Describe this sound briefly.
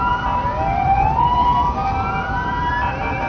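Siren-like whoops, each rising sharply in pitch.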